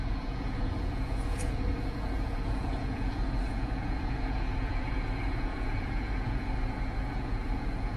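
Steady low rumble of a police patrol car idling, heard from inside the cabin.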